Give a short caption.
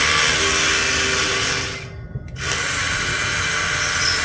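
Hammer drill boring into concrete steps for railing-post anchors.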